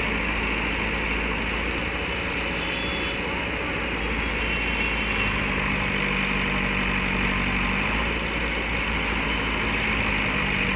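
Diesel engine of a JCB backhoe loader running steadily close by, its loader bucket braced against a tipping, stuck truck. About halfway through, a second steady engine note joins it.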